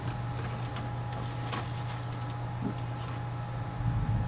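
Steady low background hum with a few light clicks as the laptop's hinge area and lid are handled; a louder low rumble comes up near the end.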